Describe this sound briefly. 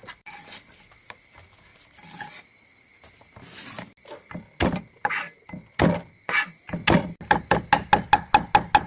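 Cleaver chopping on a wooden cutting board: scattered single chops.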